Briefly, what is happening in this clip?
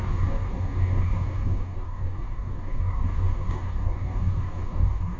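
Cessna 208 Grand Caravan's single turboprop engine and propeller running steadily in flight, heard inside the cockpit: a loud, even low drone with a faint steady whine above it.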